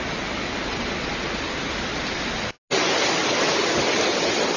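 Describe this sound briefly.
Steady rushing roar of a muddy river in flash flood.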